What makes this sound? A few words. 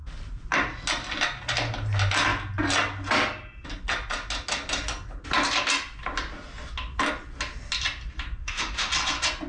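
cordless drill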